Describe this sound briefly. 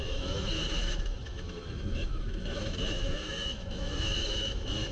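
Kawasaki KDX250 two-stroke dirt bike engine running under throttle while being ridden over a dirt track, its note dropping away briefly a couple of times, with heavy wind buffeting on the microphone.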